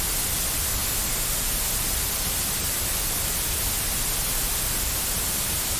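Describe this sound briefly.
Steady white noise: an even, unchanging hiss with no breaks.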